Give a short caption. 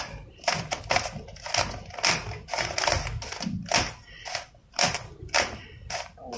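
Stickerless plastic 3x3 Rubik's cube being turned through an algorithm.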